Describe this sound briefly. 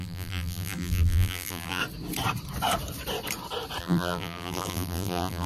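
A dog panting in a run of quick, rasping breaths.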